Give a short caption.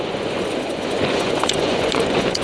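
Skiing downhill through deep fresh powder: wind rushing over a goggle-mounted camera and skis hissing through the snow, growing louder as speed builds.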